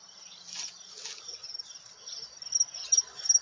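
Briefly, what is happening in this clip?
Crickets chirping in a steady, rapidly pulsing high trill.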